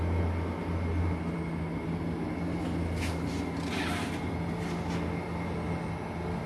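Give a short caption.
Steady low hum of a window-type air conditioner running.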